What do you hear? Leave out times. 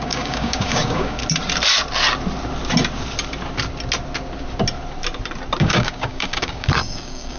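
Metal hand tools clicking and clinking in sharp, scattered taps as wrenches are worked on a diesel generator's high-pressure fuel lines, over a steady low hum.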